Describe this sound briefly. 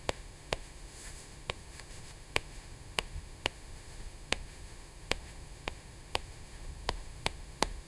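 Apple Pencil tip tapping and sliding on an iPad Pro's glass screen during handwriting.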